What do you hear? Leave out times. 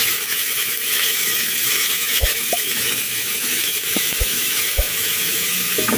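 Diced onion sizzling in hot oil in a pot as it is stirred with a silicone spatula. A few light knocks of the spatula against the pot come at intervals.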